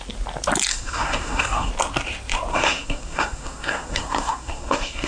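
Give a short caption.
Close-up biting and crunchy chewing of a crisp Hong Kong egg waffle, a steady run of crackling crunches.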